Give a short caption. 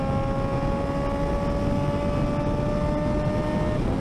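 Suzuki GSX-R 600 inline-four engine pulling under way, its note climbing steadily in pitch and stepping down at each gear change, several times over. A heavy rush of wind runs under it throughout.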